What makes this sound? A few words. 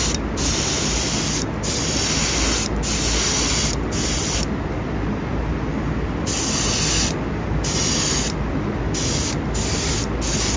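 airbrush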